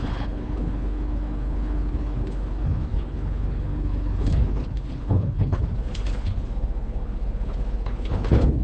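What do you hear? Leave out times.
Stand-on mini skid steer's engine running steadily under load as it carries brush in its grapple.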